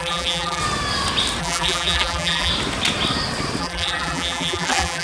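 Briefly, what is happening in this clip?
Raw chicken being cut apart by hand on a bonti (a fixed upright curved blade).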